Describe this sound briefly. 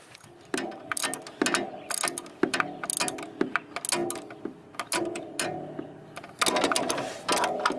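A socket ratchet with a 12 mm socket clicking in quick runs as it runs down the oil fill bolt on a Honda Forza 300's final drive case.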